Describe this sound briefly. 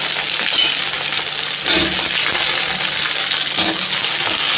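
Pieces of steamed rice dumpling (fara) sizzling in hot oil in a metal kadhai, stirred with a metal spoon that scrapes and knocks against the pan every few moments.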